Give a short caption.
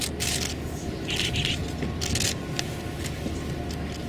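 Ambience of a large standing crowd outdoors: shuffling and rustling with scattered short clicks and scrapes, over a steady low background hum.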